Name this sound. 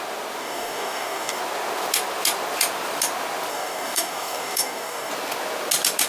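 camera dial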